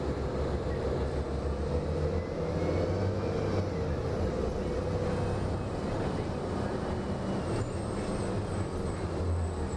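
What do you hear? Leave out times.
Inside a moving 2004 Gillig Low Floor transit bus: steady engine and road rumble.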